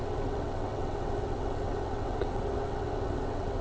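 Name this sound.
machine hum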